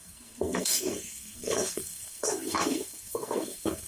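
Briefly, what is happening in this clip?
Spatula stirring brinjal pieces in a metal kadai.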